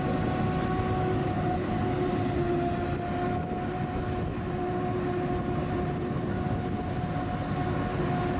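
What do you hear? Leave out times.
Claas Jaguar 950 self-propelled forage harvester chopping maize, with a tractor and silage trailer running alongside: a loud, steady engine drone under a high whine.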